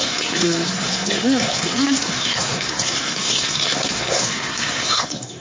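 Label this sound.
water tap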